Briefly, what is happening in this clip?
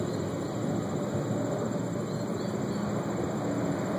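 Steady outdoor ambience with insects chirping and trilling over a constant low background rumble.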